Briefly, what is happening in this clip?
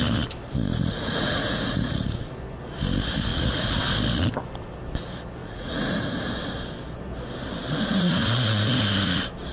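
Mixed-breed dog snoring loudly in its sleep.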